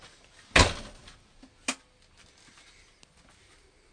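A single heavy thump about a second in, followed about a second later by one short, sharp click.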